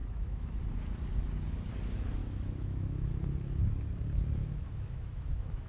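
Wind buffeting the microphone at the seafront, a steady low rumbling noise, with a faint hum in the middle of it.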